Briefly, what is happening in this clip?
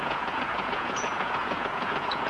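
Steady rumble of a railway passenger car rolling along the track, heard from inside the car.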